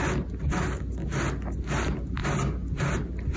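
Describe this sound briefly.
Stiff-bristled brush stroked downward through a matted faux fur vest.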